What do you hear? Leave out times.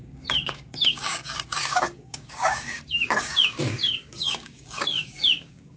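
A metal ladle stirring thick curry in a steel kadai, with scraping and clicks against the pan.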